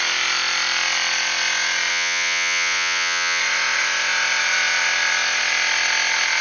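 Electric air compressor running steadily as it inflates a 10-inch scooter inner tube, seating the tyre on the rim.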